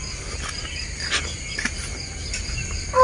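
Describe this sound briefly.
Roosters crowing now and then.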